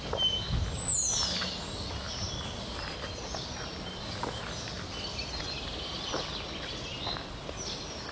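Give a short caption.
Spring dawn chorus.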